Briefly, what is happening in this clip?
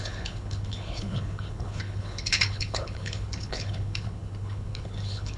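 Small die-cast toy cars clicking and clinking against one another as they are handled and set down: an irregular scatter of light taps, over a low steady hum.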